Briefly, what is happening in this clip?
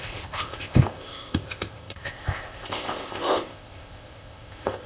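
Metal hand tool scraping and cutting at a hard plastic sling clip clamped in a small bench vise, in irregular strokes.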